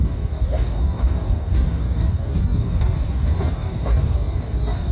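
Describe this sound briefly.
Passenger train rolling slowly through station pointwork: a continuous low rumble with irregular clicks of wheels crossing rail joints and points, and a thin steady high whine.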